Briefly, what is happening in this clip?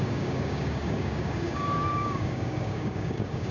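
Engine and road noise heard from inside the cab of a heavy vehicle driving through town.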